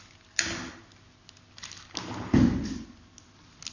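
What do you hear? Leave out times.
Packaging being handled on a wooden table.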